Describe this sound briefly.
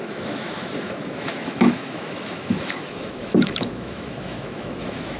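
A few short, sharp knocks and taps of gear against a kayak's hull, two of them louder, over a steady low background hiss.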